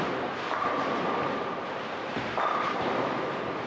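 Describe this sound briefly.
Bowling centre din: balls rolling down the lanes and pins crashing on many lanes at once, a steady rumbling clatter with scattered knocks.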